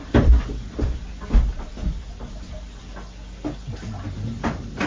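A few sharp knocks and clunks, two of them with a dull thud, as parts are handled at the rim and lid frame of a large fish tank, over a steady low hum.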